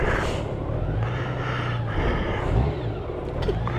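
Honda Gold Wing's flat-six engine idling at low speed, with a short rise and fall in revs a little under three seconds in.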